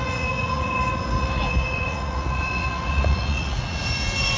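Electric ducted fan of an RC F/A-18 jet whining steadily in flight, a high steady whine made of several pitches at once, heard over a low rumble. A few more tones join the whine near the end.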